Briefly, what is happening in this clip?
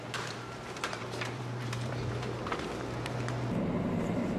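Scattered knocks and clicks of things being carried and handled, over a steady low hum.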